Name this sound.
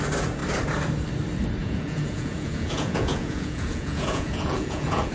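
train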